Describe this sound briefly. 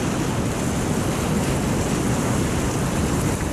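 Loud, continuous rushing of whitewater rapids on a river at medium-high flow, heard from a kayak running through the foaming drops. The noise shifts abruptly a few times.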